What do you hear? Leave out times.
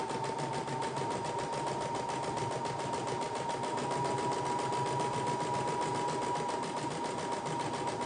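CNY E960 computerized embroidery machine running steadily, stitching out an embroidery design in its hoop. Its steady high hum steps slightly up and down in pitch a few times.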